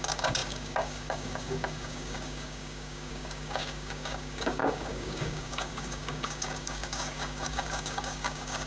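Soldering iron pressing copper desoldering braid onto a fluxed circuit-board pad to soak up old solder: scattered faint clicks and scratchy rubbing, a little stronger about four and a half seconds in, over a steady low hum.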